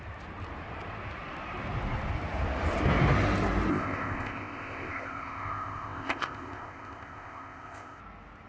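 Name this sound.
car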